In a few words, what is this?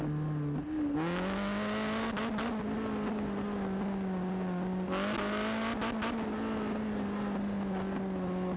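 car exhaust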